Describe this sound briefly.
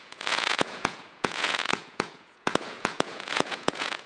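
Color Cracking Storm consumer firework battery firing a rapid run of shots, each bursting into a dense crackle of stars.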